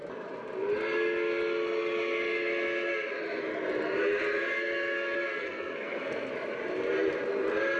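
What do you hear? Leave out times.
Model steam locomotive's onboard sound system blowing a steam whistle, a Lionel Legacy Pennsylvania Railroad B6sb in O scale: two long blasts.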